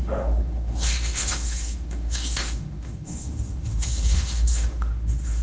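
Handling noise as the paper sheets and the handheld camera are moved: soft rustling and rubbing in several short spells, with a sharp click about two seconds in, over a low steady hum.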